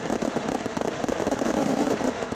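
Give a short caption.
Wolff 'Cruelty' firework going off in a dense, rapid string of bangs and crackles.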